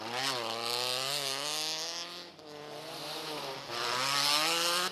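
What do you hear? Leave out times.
Petrol-engined sedan race cars on a dirt circuit, one after another, their engines revving hard and dropping back as they power through a corner. The engine pitch climbs and falls again and again, with several loud passes.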